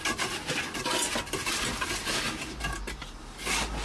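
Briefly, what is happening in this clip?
Fairly dry sand-and-cement mortar being scraped and pushed under the edge of a ceramic squat toilet pan, with irregular gritty scrapes and light clinks.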